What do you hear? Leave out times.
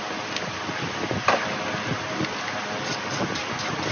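Steady hum with a click.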